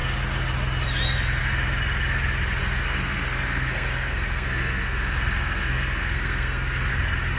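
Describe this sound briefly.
A steady low rumble that holds level throughout.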